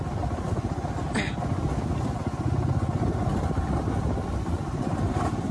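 Motorcycle engine running as the bike rides along a dirt track, with two short sharp knocks, one about a second in and one near the end.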